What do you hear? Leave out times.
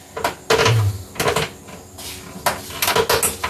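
Irregular clicks and light knocks as hands work the exposed mechanism of a CNY E960 embroidery machine, about a dozen in all with quiet gaps between them.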